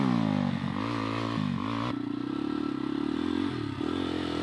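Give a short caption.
Pit bike engine revving up and down repeatedly as it is ridden at a short steep climb, with two long hard revs.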